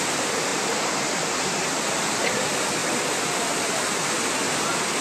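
Heavy monsoon rain pouring down and running off the station roof edges, a dense, even hiss that holds steady throughout.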